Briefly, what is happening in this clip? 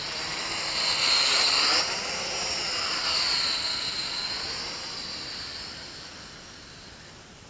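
MJX X400 mini quadcopter's motors and propellers buzzing with a high whine that wavers in pitch as the throttle changes.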